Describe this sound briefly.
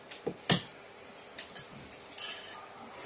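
Spoons clinking and scraping against a glass bowl and a ceramic bowl while eating rice-noodle soup, in scattered sharp clicks.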